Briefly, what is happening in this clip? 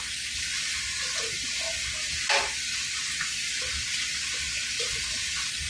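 Dishes being washed by hand in a kitchen sink.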